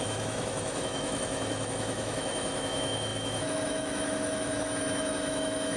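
Helicopter in flight heard from inside the cabin: a loud, steady rotor and engine din with a steady high whine over it.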